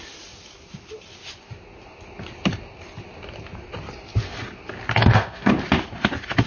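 Plastic lower A-pillar trim panel of a Tesla Model 3 being handled and pried at its clips: a single click, then a run of sharp plastic clicks and knocks in the second half.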